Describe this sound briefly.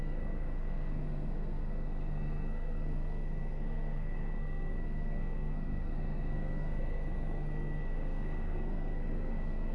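Twin-engine turbine helicopter running steadily as it taxis slowly along the runway, heard from inside the cockpit: a constant low rotor drone with a steady high turbine whine over it.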